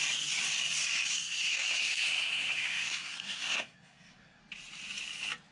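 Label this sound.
trowel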